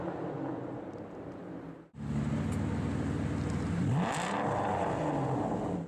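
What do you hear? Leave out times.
Supercar engines, a Ferrari and an Aston Martin among them, accelerating hard and revving, pitch climbing through the gears and rising and falling with blips of the throttle. The sound changes abruptly several times as one car gives way to another.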